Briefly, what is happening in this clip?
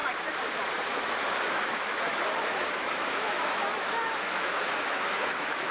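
Water from a large stone fountain's jets splashing steadily into its basin.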